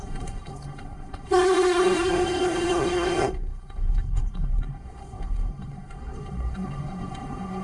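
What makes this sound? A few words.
car horn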